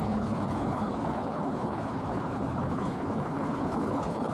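Road traffic on a street: a passing pickup truck's engine hum fades away about half a second in, leaving a steady rumble of cars and tyres.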